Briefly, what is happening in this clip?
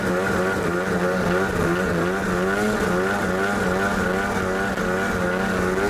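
Ski-Doo MXZ snowmobile's two-stroke 700 engine, fitted with a Dynaport exhaust and with its airbox removed, running hard under a rider.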